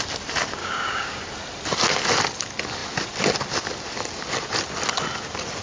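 Gloved hands shifting charcoal in a pit and setting a wrapped turkey into the coals: irregular gritty crunching, scraping and crinkling, louder about two seconds in.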